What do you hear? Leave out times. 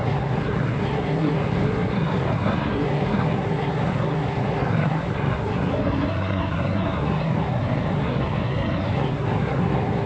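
1992 Harley-Davidson Heritage Softail Classic's 1340 cc Evolution V-twin running steadily under way.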